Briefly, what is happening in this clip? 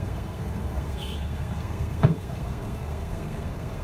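Samosas deep-frying in a large kadai of hot oil, a steady sizzling and bubbling.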